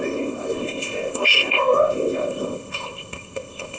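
Alexandrine parakeet giving one loud, meow-like call about one and a half seconds in, followed at once by a short note rising in pitch.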